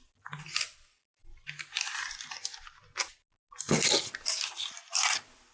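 Cream being worked by hand: soft crinkling and squishing of a piping bag, then a few louder scraping strokes of a metal offset spatula spreading the cream across the mould in the second half.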